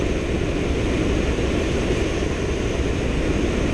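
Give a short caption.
Helicopter in flight heard through a GoPro Hero3 mounted on the outside of the airframe: a steady, loud rush of rotor and engine noise with a thin high whine over it.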